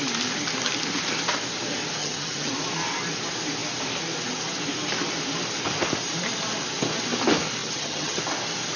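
Plastic snack bags and a paper bag crinkling and rustling as they are handled and packed, with a few sharper crinkles, the loudest about seven and a half seconds in, over a steady hiss.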